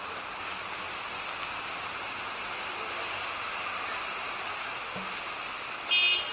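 Steady rush of rain with road traffic passing below. Near the end, a vehicle horn gives one short toot.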